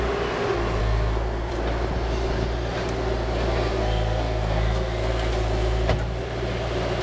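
An engine running steadily with a low, even rumble, with one sharp click a little after five and a half seconds in.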